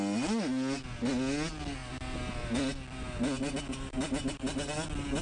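Two-stroke Kawasaki KX85 dirt bike engine under hard throttle while the rider holds a wheelie. The pitch climbs steadily, jumps in one sharp rev just under half a second in, then rises and falls unevenly as the throttle is worked.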